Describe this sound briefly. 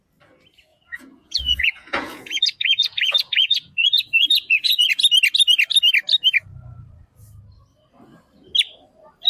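Sooty-headed bulbul (kutilang) singing loudly.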